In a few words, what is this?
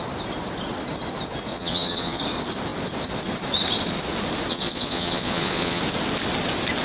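cricket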